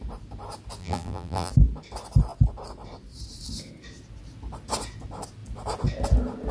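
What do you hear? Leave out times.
Marker pen writing on paper: a run of short scratchy strokes as letters are formed.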